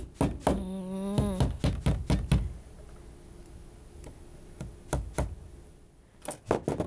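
Claw hammer tapping a small pin nail into a thin wooden spar held between the fingers. The knocks are light and quick, in three short runs with pauses between them.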